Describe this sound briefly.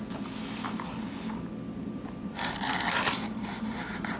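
A FedEx Express shipping envelope being slit with a craft knife and torn open by hand.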